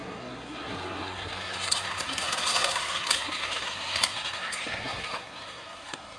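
Razor PowerCore e90 electric scooter riding over concrete: a steady low motor hum with rolling wheels and rattling clicks. It goes quieter near the end as the scooter slows to a stop.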